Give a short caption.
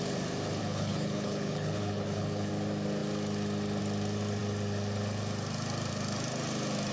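Honda HRX217VKA walk-behind mower's single-cylinder engine running under load while its blade cuts thick tall grass with the bagger off, set for rear discharge. The engine note shifts a little in pitch as the load changes.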